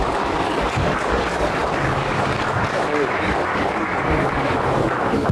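Audience applauding in a large hall, steady clapping with some voices mixed in, dying away at the end.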